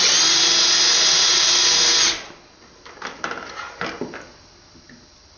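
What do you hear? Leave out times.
Cordless drill boring a hole through a plastic model roof panel.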